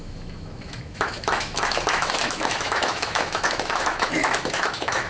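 Audience applauding, starting about a second in and dying away near the end.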